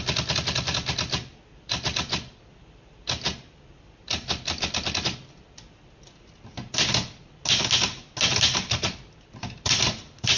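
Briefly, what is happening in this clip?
Olivetti Lettera 32 manual portable typewriter being typed on: sharp clacks of the typebars striking the platen come in quick groups with short pauses between.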